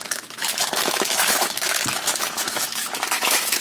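Foil blind bag crinkling and crumpling as it is pulled open by hand, a dense run of irregular crackles that grows louder about a second in.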